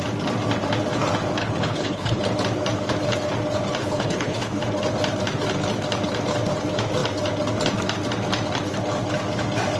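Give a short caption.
Bakery spiral mixer running, its motor and spiral hook kneading a full bowl of bread dough in a steel bowl. It gives a steady mechanical hum with a fast, even rattle.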